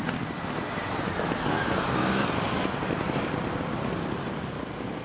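Trials motorcycle engine running and revving, its note rising and falling, growing quieter near the end.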